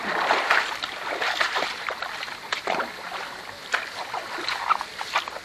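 Water splashing and sloshing in irregular bursts.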